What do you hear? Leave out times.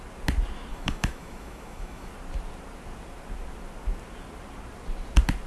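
Computer mouse clicks: several sharp, separate clicks.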